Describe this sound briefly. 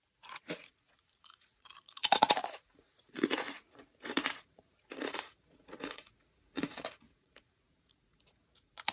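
Thin, crisp coconut crackers being handled and eaten.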